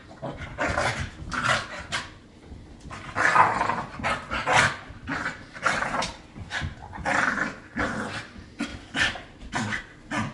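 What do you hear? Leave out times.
Two puppies play-fighting, giving a rapid string of short growls with occasional yaps.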